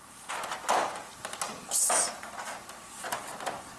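A plexiglass sheet sliding along a poster frame, rubbing and scraping in a few short strokes.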